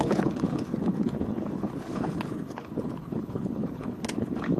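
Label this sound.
wind noise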